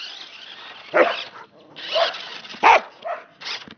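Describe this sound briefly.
Australian Shepherd barking over and over in short sharp barks at a Tyco remote-control car. The car's electric motor whirs in stretches between the barks.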